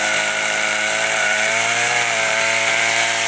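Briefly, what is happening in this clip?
Stihl two-stroke chainsaw revving up and cutting into fir, its engine pitch dipping and recovering under load.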